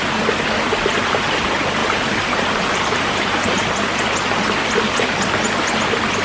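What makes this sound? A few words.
stream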